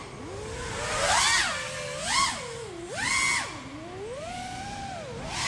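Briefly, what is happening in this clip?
Racing quadcopter's brushless motors and propellers whining, the pitch constantly rising and falling as the throttle changes, with several short louder rushes of air noise on throttle punches. The motors are flown without the C-clips that hold their rotors on.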